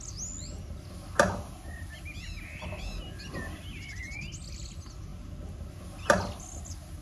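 Birds chirping steadily in the background. Two sharp knocks stand out, about one and a half seconds in and again about five seconds later, from a metal slotted spoon striking the frying pan while the chicken is stirred.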